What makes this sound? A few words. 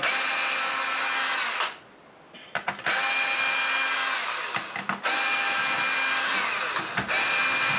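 electric screwdriver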